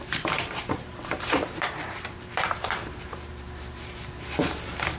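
Sheet of paper being handled and moved on a wooden work board: rustling and crinkling with scattered light taps and knocks.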